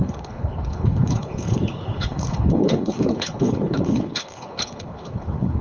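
A 3/4-inch ratcheting wrench clicking in short runs of quick clicks as it backs the fill plug out of the top of a three-point-hitch post hole digger's gearbox.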